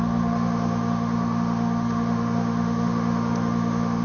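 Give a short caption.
Dri-Eaz LGR Revolution dehumidifier running with a steady mechanical hum, while it shows an ER6 'contact service center' fault.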